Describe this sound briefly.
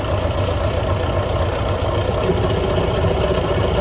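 The engine of a 1967 Scania Vabis LS 76 hot-rod truck idling steadily with a deep rumble.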